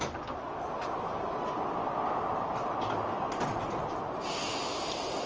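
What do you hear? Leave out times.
Rotterdam metro train running inside the carriage.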